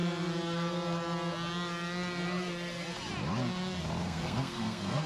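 Several small youth dirt bike engines running hard: one holds a steady high-revving note, then from about three seconds in several engines rev up and down over one another as the bikes fight for grip on a loose dirt hill climb.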